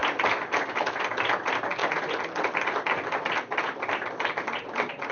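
Audience applauding: many hands clapping densely, thinning out and fading near the end.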